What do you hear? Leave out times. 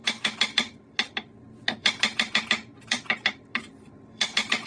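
Chef's knife slicing shiitake mushrooms on a bamboo cutting board.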